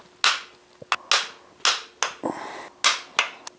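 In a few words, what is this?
engine hardware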